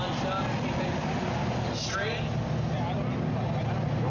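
A pack of pro stock race cars' V8 engines running together in a loud, continuous drone.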